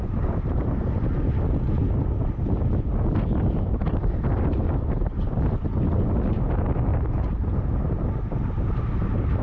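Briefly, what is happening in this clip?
Wind buffeting the microphone of a bicycle-mounted camera riding at about 22 to 24 mph in a road-race pack: a loud, steady rumble with no let-up.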